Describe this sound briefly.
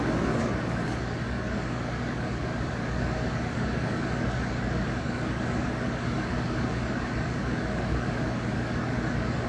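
Steady machine room noise: a constant low hum under an even rushing hiss, with no speech.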